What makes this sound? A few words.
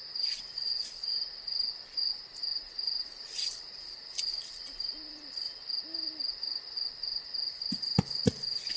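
cricket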